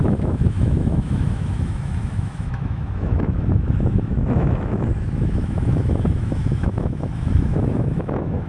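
Wind buffeting the microphone of a camera on a bicycle at racing speed: a dense low rumble that surges and eases constantly.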